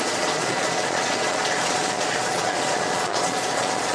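Water running steadily through a reef aquarium's plumbing, with the faint steady hum of a pump. A short sharp knock or splash sounds about three seconds in.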